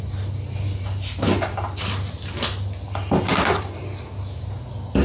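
A few short, soft knocks and clatters of a clear plastic food container and its clip-on lid being handled and set down on a wooden chopping board, over a low steady hum.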